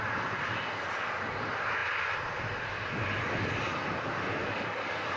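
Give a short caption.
Boeing 777 twin jet engines running at takeoff thrust, a steady roar through the takeoff roll and lift-off on a wet runway.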